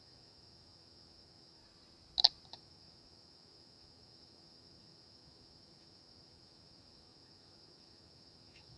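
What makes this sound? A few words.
room tone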